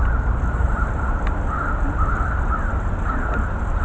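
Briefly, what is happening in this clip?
A flock of distant birds calls continuously over a low steady rumble, with a few faint clicks.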